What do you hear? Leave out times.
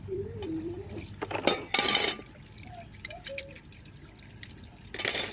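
Water running from an outdoor tap and splashing as a metal pot is rinsed under it by hand.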